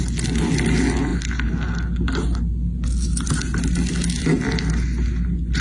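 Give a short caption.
Fingers pressing and squishing slime packed with white foam beads in a plastic tub, giving a crackling, crunchy sound.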